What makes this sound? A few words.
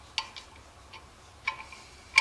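blower wheel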